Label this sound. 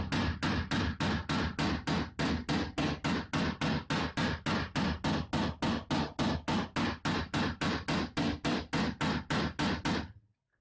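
hammer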